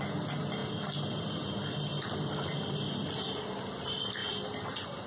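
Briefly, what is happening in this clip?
Fingers mixing rice with dal and curry on plates, soft wet squishing with scattered light clicks, over a steady low hum.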